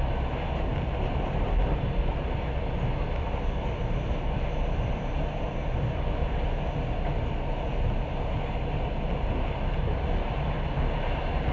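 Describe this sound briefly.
Passenger train running along the rails, heard from inside a carriage.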